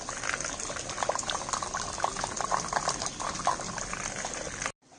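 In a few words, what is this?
water splashing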